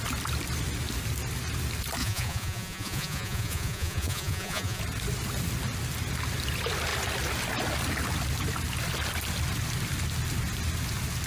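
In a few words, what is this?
water splashing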